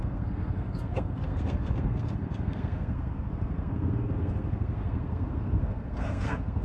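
Motorcycle engine idling with a steady, lumpy low beat.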